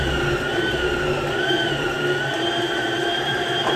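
Yonanas Elite frozen treat maker's motor running, grinding frozen bananas and dark chocolate as they are pressed down the chute with the plunger: a steady whine whose pitch wavers slightly under the load.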